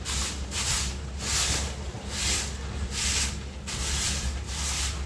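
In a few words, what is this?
broom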